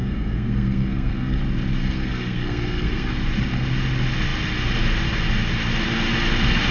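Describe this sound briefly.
Dodge pickup truck's engine running under load as the truck drives fast on a dirt road, with a steady rush of wind and tyre noise over a hood-mounted microphone.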